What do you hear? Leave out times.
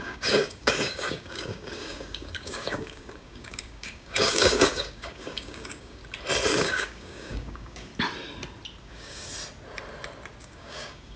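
Close-up eating sounds in short, irregular bursts.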